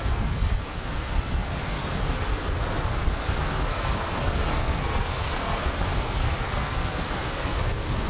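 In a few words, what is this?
sea waves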